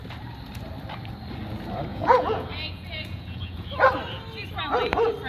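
A small dog barking: two sharp barks, about two and three and a half seconds in, with yips around them and more at the end, over voices and a steady low background rumble.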